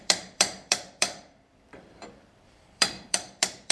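Hammer blows on a steel drift driving a new wheel bearing onto an Ursus tractor's front stub axle: sharp metal-on-metal strikes, about three a second, five in a row, a pause, then four more.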